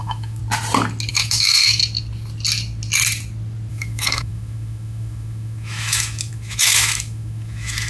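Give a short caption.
Small lidded novelty containers, a round plastic tub and a flat box, being handled and opened: a string of short clicks, taps and scraping rustles at uneven intervals.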